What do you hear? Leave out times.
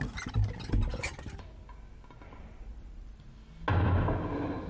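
Handling noise as a plate of grilled fish is carried and set out: scattered light clicks and knocks.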